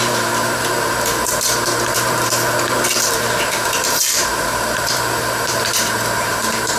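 Dry onion skins crackling and tearing as an onion is peeled with a small paring knife, in short, scattered crisp snaps, the loudest about four seconds in. A steady low hum runs underneath.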